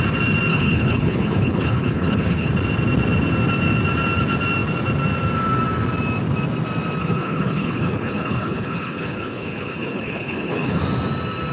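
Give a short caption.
Energica electric motorcycle riding at speed.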